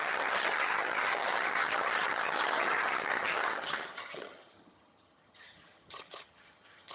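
Audience applauding, dying away about three and a half to four and a half seconds in, followed by a few sharp clicks.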